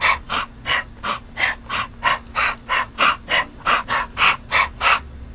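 A man imitating a debarked dog trying to bark: rapid, breathy, voiceless huffs, about three a second, with no voice behind them. They stop a little after four and a half seconds in.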